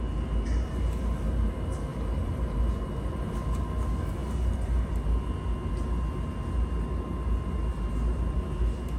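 Coin-operated laundromat tumble dryer running with its drum turning: a steady low rumble with a thin, constant whine over it.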